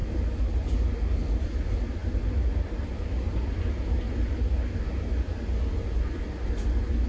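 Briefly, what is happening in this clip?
Ride in a moving passenger train: a steady low rumble from the running gear.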